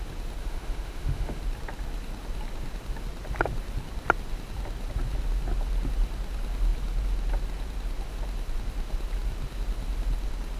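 Muffled low rumble of water heard through a GoPro's waterproof housing held underwater, with a few faint clicks, the clearest two close together about a third of the way in.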